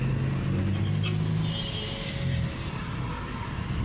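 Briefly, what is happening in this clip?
Traffic passing on a wet city street.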